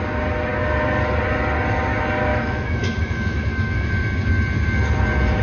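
Freight cars of a BNSF train rolling past on street track, a steady low rumble with sustained high-pitched tones over it. The tones shift higher about halfway through, and a brief sharp clank comes about halfway.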